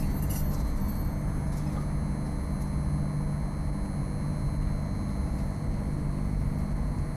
Largo Paolo Grassi, 20121 Milano, Italia (latitude: 45.4732 longitude: 9.18265
tram di milano (romanlux) Edirol r-09hr
1/2/2010 h13,30
Italia, European Union